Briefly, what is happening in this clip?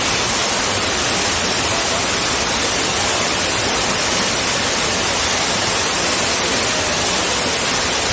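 Greeter Falls, a waterfall, rushing: a steady, even hiss that does not change.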